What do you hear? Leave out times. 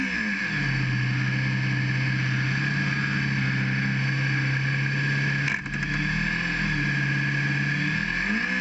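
Formula SAE race car's engine, heard close from a camera mounted on the car.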